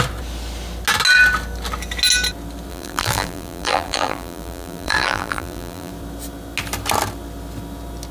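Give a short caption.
Scattered clinks, taps and knocks of a stainless steel pan, glass bottles and a glass jar being set down and shifted in a woven basket on a stone countertop, with light rustling.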